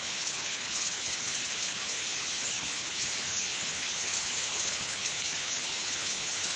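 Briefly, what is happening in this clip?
Typhoon wind and heavy driving rain.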